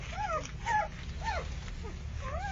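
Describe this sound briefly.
Newborn Saint Bernard puppies whimpering: a dozen or so short, high squeaks that rise and fall, coming in quick succession and sometimes overlapping.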